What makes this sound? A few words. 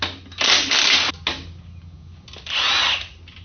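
power tool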